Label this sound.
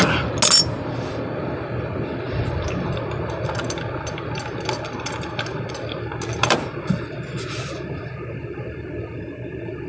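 wrench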